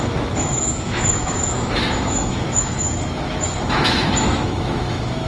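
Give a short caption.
LiftMaster garage door opener running as it raises a sectional garage door: a steady motor hum with a few short clacks along the way.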